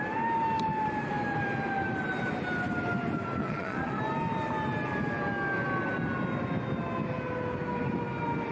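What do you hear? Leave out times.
Fire engine siren wailing as the engine approaches, growing louder. It gives two short rises that each sink slowly.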